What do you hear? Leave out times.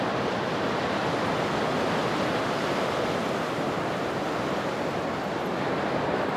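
Steady rushing noise of ocean surf breaking on a sandy beach.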